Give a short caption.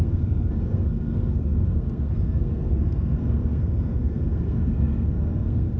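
Cabin noise of a Boeing 737-700 at takeoff thrust, heard from a window seat over the wing, through lift-off and into the climb. Its CFM56-7B engines make a steady, loud low rumble, with faint steady tones above it.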